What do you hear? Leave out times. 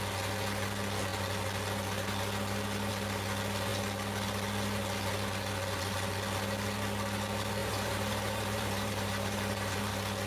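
454 cubic inch small-block Chevrolet stroker V8 race engine, with a solid roller cam, idling steadily on an engine dyno.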